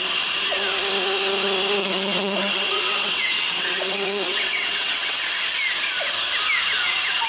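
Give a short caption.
Rainforest ambience: a dense, steady chorus of insects, with a shrill high insect buzz that cuts in and out, and many short bird chirps.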